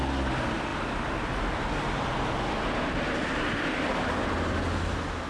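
Road traffic passing on the street: tyre noise with a low engine hum, loudest at the start and rising again near the end, before fading out.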